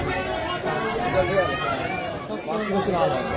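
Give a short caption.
People talking, voices going on throughout, with no other sound standing out.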